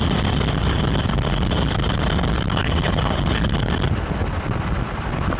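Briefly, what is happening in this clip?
Road and wind noise inside a moving vehicle, a steady rushing hiss.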